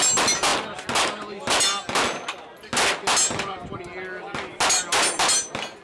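9mm pistol shots on an outdoor range, fired in quick irregular strings: about a dozen sharp reports, several followed by short high metallic pings. Some shots come in pairs a third of a second apart.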